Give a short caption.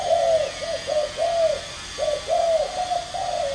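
Caged spotted dove cooing.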